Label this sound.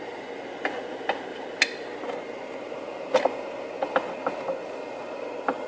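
screwdriver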